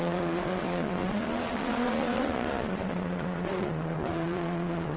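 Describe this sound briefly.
Speedway race car engine running hard, its pitch rising and falling again and again as the throttle is worked.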